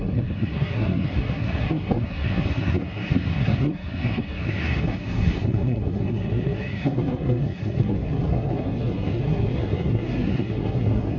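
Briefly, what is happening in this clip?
Boeing 757-351 jet engines at takeoff thrust during the takeoff roll: a steady, dense jet roar that builds as the airliner passes.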